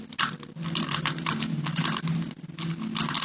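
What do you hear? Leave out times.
3x3 Rubik's cube being turned over and over by hand: quick, irregular clacks of the plastic layers snapping round as the same two-turn sequence (up, right) is repeated.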